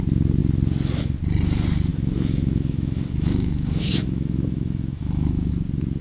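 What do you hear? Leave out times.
Domestic cat purring, a low, steady purr close to the microphone, with a few brief soft rustles.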